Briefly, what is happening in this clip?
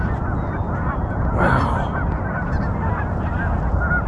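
A large flock of geese honking continuously, many calls overlapping.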